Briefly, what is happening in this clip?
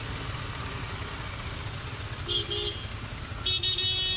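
Single-cylinder engine of a BMW G310R motorcycle running at low revs, a steady low rumble. Two vehicle horns from nearby traffic sound over it.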